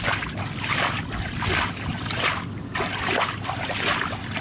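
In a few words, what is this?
water splashing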